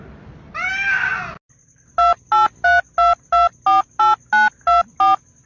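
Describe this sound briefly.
Two cats yowling at each other, about five drawn-out calls.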